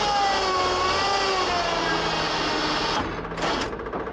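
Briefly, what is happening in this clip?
Heavy diesel truck engine running steadily with a coarse rattle.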